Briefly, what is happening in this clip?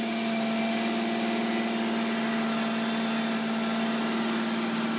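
Sears 18/6 Twin garden tractor's twin-cylinder engine running steadily just after a cold start in freezing weather.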